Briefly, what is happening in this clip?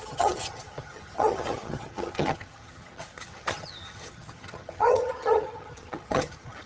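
A dog barking.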